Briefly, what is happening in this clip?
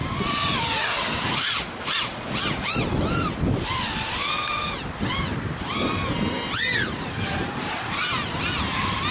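Micro brushless FPV quadcopter's 3100kv motors and 3030 propellers whining through repeated throttle punches on a 4S battery.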